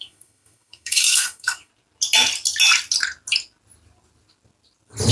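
Aluminium pot of boiling water bubbling and splashing in short irregular crackles as soaked dal goes in. A louder, deeper noise lasting about a second and a half comes near the end.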